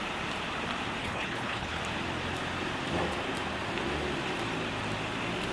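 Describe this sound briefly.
Steady city street traffic noise, a continuous hiss of passing cars and tyres.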